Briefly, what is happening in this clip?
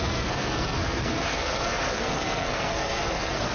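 Military helicopter running, a steady whoosh of rotor and turbine noise.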